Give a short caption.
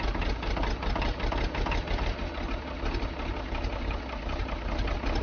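International TD9 bulldozer's diesel engine catching and running rough on its first start after about fifteen years standing abandoned, its fuel system just bled of an airlock at the injectors.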